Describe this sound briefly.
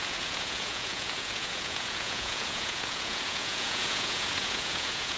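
Fine, dry snow falling on a tarp.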